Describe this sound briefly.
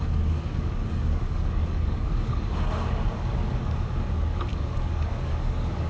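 Steady low rumble of a bicycle ride, wind and tyre noise.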